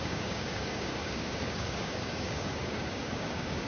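Swollen river in flood pouring over a weir: a loud, steady rush of water, the river overflowing. It breaks off for an instant near the end.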